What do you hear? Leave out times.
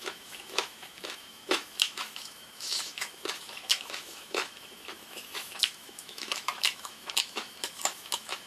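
Close-miked eating: biting and chewing meat off a roasted chicken leg, with many sharp, irregular wet clicks and crunches.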